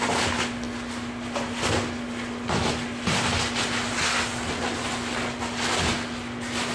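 Plastic packaging wrap rustling and crinkling in a handful of short, irregular bursts as kittens play in it, over a faint steady hum.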